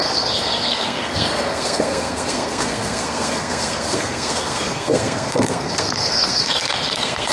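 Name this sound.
birds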